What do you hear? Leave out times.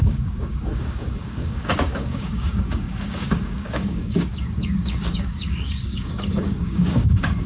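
Rustling and scattered knocks as goats move about on straw bedding and are handled, with a few faint bird chirps in the background.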